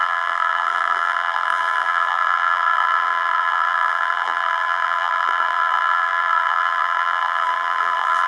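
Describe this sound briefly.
Hornby Class 60 model's sound decoder playing a recorded Class 60 diesel engine (Mirrlees 8MB275T) through its small speaker.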